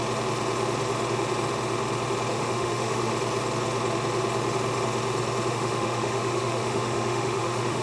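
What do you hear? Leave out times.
Film projector running with a steady, unchanging mechanical hum.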